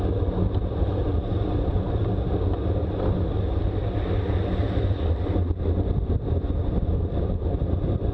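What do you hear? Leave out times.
Steady wind rush and road noise of a bicycle ridden at racing speed in a time trial, even and unbroken throughout.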